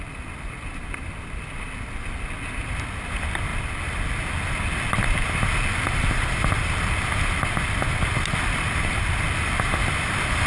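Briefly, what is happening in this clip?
Rigid singlespeed 29er mountain bike rolling fast downhill over a bumpy dirt track, with wind rushing on the microphone that grows louder as the bike picks up speed.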